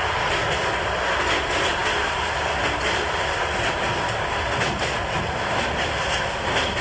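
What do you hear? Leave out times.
A train running along the rails, a steady rumble with faint irregular clatter.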